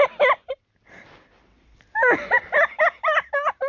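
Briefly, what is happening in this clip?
A person laughing hard and high-pitched.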